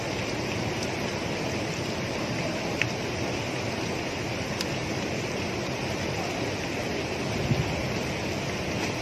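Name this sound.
river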